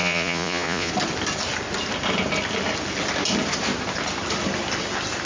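Several puppies eating dry kibble from a steel feeding pan: a busy patter of crunching and small clicks of food and teeth against the metal pan.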